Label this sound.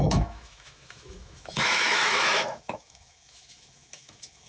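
gas torch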